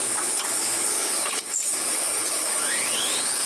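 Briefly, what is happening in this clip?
Film capacitor winding machine spinning.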